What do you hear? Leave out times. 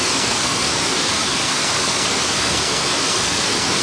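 Steady rush of Nabegataki, a wide curtain waterfall, pouring into its plunge pool, heard from the hollow behind the falling water. A loud, even hiss that does not change.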